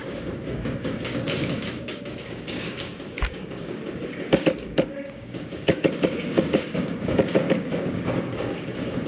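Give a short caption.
Airsoft guns firing in an indoor arena.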